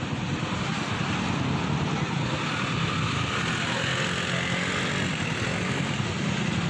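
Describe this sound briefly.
Steady street traffic with motorcycle engines running, a continuous low engine hum under general road noise.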